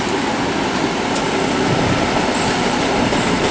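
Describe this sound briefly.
Locomotive-hauled passenger train passing at low speed, wheels rumbling and squealing on the rails.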